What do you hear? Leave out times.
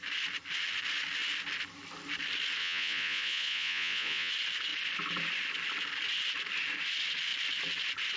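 Sailboat under sail: water rushing along the hull and wind on the microphone make a steady hiss that dips briefly a few times.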